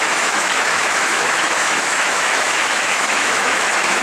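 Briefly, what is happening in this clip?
Steady applause from an audience and a choir clapping together.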